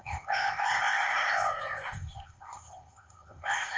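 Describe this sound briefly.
A rooster crowing.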